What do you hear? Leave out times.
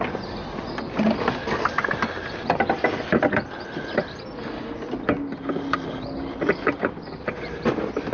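Irregular metallic clicks, clinks and scrapes as a new harmonic-balancer crank pulley is worked onto the crankshaft nose of a BMW M57 diesel engine and turned by hand to line up its bolt holes.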